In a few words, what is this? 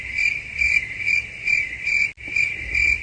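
cricket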